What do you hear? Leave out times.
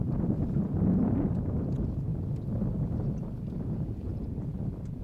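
Wind rumbling on the microphone.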